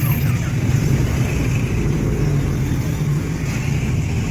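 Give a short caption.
Car engine and road noise heard from inside the cabin while driving slowly: a steady low drone.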